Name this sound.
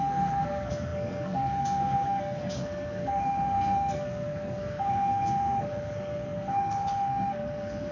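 level crossing alarm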